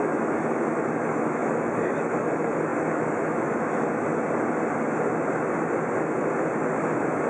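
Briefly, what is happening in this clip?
Steady cabin noise inside an Airbus A320 climbing after takeoff, heard from a window seat over the wing: jet engines and air rushing past the fuselage.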